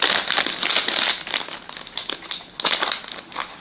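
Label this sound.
handling noise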